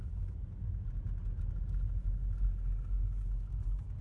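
Steady low rumble of a Ford car driving on an unpaved dirt road, heard from inside the cabin: tyre and road noise with the engine running underneath.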